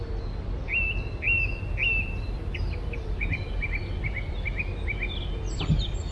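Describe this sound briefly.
Birds singing and chirping.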